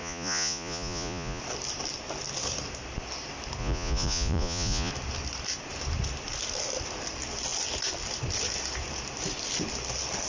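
Plastic mailing wrap on a parcel being cut with scissors, then torn and peeled off a cardboard box, crinkling and rustling in fits and starts. A cluster of sharp clicks about four seconds in is the loudest part.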